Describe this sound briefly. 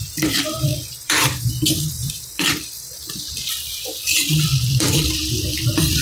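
A utensil stirring and scraping in a frying pan, with several sharp clinks against the pan.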